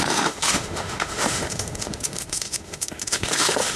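Irregular crinkling and rustling broken by sharp clicks, as litter and cardboard are picked up off a gravel path. Louder handling comes right at the start and again about three and a half seconds in.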